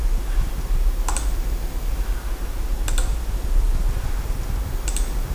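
Computer mouse clicks: three short clicks about two seconds apart, the later two each a quick press-and-release pair, over a faint low hum.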